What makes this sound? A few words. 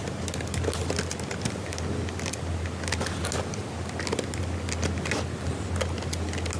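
lego pieces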